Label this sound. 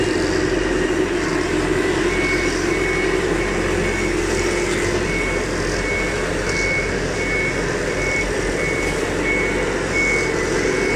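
reversing beeper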